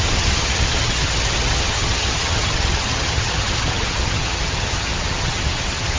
Utena, Lithuania, at abandoned fountain
soundscape at abandoned fountain
8 July 2018, ~18:00